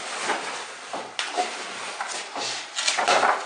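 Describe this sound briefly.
Pages of a paperback book being turned and smoothed flat by hand.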